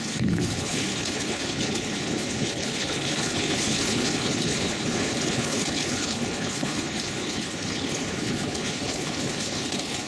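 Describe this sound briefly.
Heavy rain pouring down steadily, a dense hiss of rain on a wooden deck and the yard.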